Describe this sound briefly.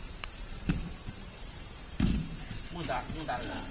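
Steady high-pitched chorus of insects buzzing in the trees.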